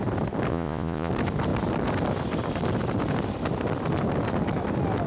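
Strong wind buffeting a phone's microphone held out of the roof of a moving car, a loud, gusty rumble.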